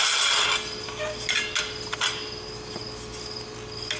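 Metal split reel being handled and its halves fitted together: a loud metal rubbing scrape in the first second, then three light clicks.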